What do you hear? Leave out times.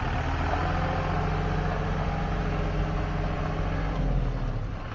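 Ford New Holland TN65 tractor's diesel engine running as the tractor drives over gravel, its pitch shifting a few times.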